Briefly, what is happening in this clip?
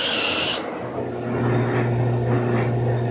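A Makita cordless drill runs in two short bursts, its bit cutting through clamped plywood.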